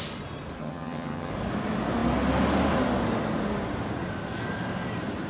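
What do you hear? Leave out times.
Front-loader garbage truck's diesel engine running steadily at idle.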